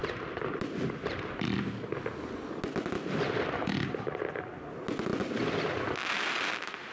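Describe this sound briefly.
Heron Professional Powerbox 1, a compound of four fused 25 mm firework batteries, firing rapidly: a dense, unbroken stream of launch thumps and star bursts.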